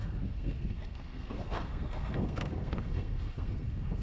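Wind buffeting an action camera's microphone on open water, a steady low rumble, with a few short splashes of water against a kayak around the middle.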